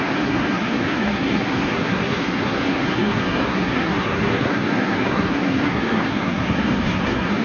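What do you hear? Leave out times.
Container freight train, hauled by a Class 185 electric locomotive, passing close by: steady rolling noise of its wheels on the rails as the long string of container wagons goes past.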